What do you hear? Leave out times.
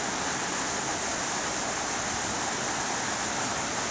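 Small waterfall cascading over rocks in a stream: a steady, unbroken rush of water.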